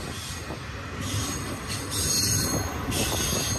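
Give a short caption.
Double-stack intermodal freight cars rolling past on curving track: a steady low rumble of wheels on rail.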